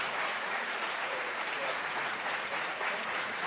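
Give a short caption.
An audience applauding steadily and without a break, a dense clatter of many hands clapping, with a few voices faintly under it.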